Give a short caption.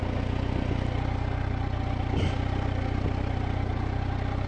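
Motorcycle engine idling steadily, with a few sharp clicks over it.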